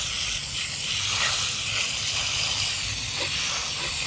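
Garden hose trigger spray nozzle running a slow stream of water onto the soil of a plant pot, where it pools: a steady hiss of running water.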